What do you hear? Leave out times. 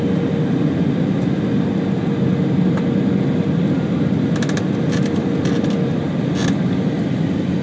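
Airliner cabin noise during the landing rollout on a wet runway: a steady loud rush of jet engines and airflow as the plane decelerates.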